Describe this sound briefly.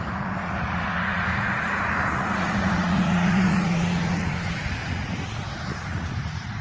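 A pickup truck passing on the highway below.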